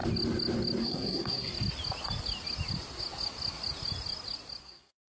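A cricket chirping in even high pulses, about five a second, with a few faint clicks, fading out and stopping a little after four and a half seconds in.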